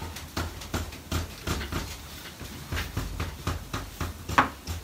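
Short, quick drawing strokes on paper pinned to an easel board: faint irregular taps and scratches, about three or four a second, one a little louder near the end.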